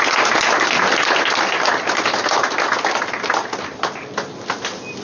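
Audience applauding, a dense clapping that thins out and fades after about four seconds.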